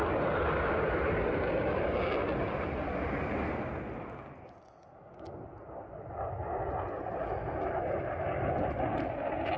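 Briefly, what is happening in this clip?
Two CF-18 Hornet fighter jets passing overhead.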